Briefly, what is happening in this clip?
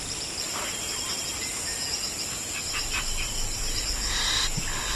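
Forest ambience: a steady, high-pitched chorus of insects such as crickets.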